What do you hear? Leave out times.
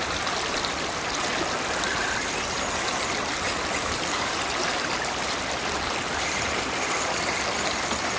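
Shallow creek water running steadily over a rocky bed.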